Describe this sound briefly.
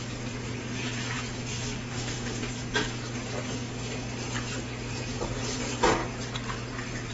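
Chopsticks clicking now and then against ceramic plates, a handful of short sharp clinks spread out, over a steady low hum.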